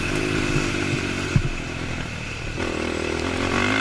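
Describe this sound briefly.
Honda TRX450ER quad's single-cylinder four-stroke engine racing hard, revving up and down again and again, with frequent clattering knocks as the machine bounces over the rough trail.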